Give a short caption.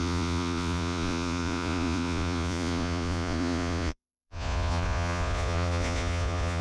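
Diesel farm tractor engine running steadily as it drags a land leveller through loose soil, its pitch rising and falling with the throttle.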